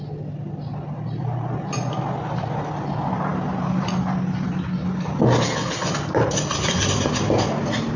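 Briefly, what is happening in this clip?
Metal spoon stirring flour and hot water into a tangzhong paste in a ceramic bowl, scraping and clinking against the bowl.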